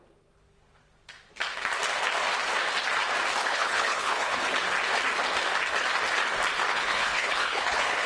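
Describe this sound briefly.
Audience applauding.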